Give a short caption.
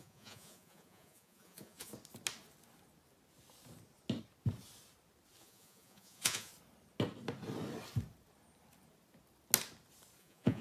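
Light handling sounds of twine being whipped round a net's lead line with a plastic netting needle.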